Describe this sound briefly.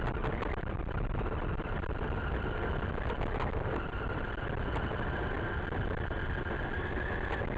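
Radio-controlled car driving over rough asphalt, heard loud and close from a camera mounted on its body: a continuous rumble and rattle from the tyres and chassis with a steady motor whine under it.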